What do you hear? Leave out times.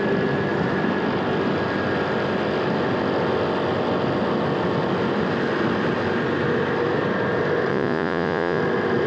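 Small scooter-type motorcycle's engine running at a steady cruise. Its hum drifts slightly up and down in pitch over a constant rush of wind and road noise.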